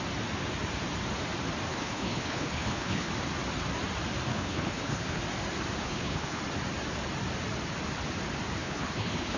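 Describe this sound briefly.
Muddy floodwater rushing past in a fast torrent, a steady, even rush of water with no breaks.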